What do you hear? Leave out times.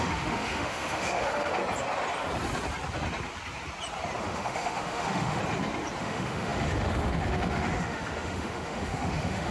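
Freight train wagons rolling past at speed on the adjacent track.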